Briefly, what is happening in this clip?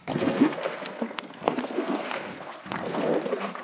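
A Bonafide RVR 119 fishing kayak being paddled through shallow river water, with the paddle blades splashing in and out and water washing along the hull.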